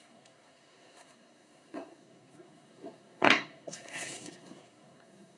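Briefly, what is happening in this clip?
Close-up handling of leather wrapped over a seat-belt buckle, with a marking pencil scratching on it.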